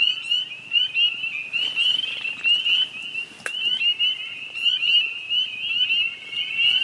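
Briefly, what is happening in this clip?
Dense chorus of frogs: many short, high-pitched calls overlapping into a constant din.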